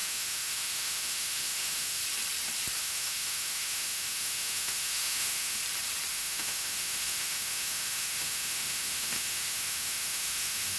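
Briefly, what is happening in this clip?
Marinated chicken gizzards sizzling in hot oil in a frying pan as the pieces are laid in.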